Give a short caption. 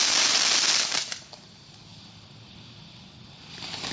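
Ground firework fountain (Cutting Edge 'Bare Knuckle Fighting') spraying sparks with a loud, steady hiss.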